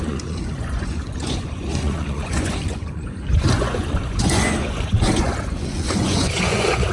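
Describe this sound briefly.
Wind rumbling on the microphone, with water lapping at the shore and a few light knocks as the toy is handled.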